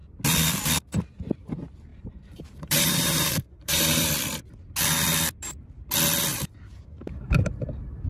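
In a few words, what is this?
ratchet wrench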